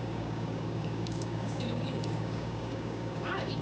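A steady low hum with a few faint small clicks over it, and a voice starting to speak near the end.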